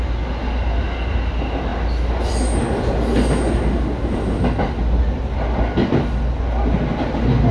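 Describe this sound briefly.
Electric commuter train running along the line, heard from inside the leading car: a steady low rumble with occasional sharp wheel clicks and clatter over the track.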